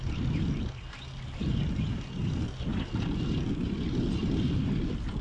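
Wind buffeting the microphone of a camera on a moving bicycle: a loud, uneven low rumble that dips briefly about a second in, over the hiss of riding along a paved path.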